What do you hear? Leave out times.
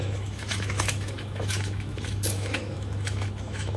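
Half a lemon being squeezed and twisted on a metal fork over a bowl: soft wet squelches of the pulp and small irregular clicks of the fork, over a steady low hum.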